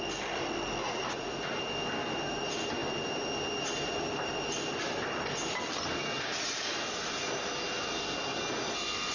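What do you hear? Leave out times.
A CNC wood-cutting line running, with a steady high-pitched whine over the machine noise.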